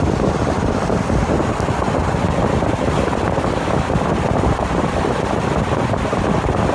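Saijo Denki air conditioner outdoor unit's condenser fan running, blowing air out through the grille. The airflow buffets the microphone, giving a steady, rushing noise.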